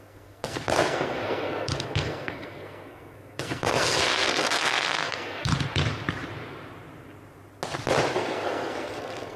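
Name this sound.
fireworks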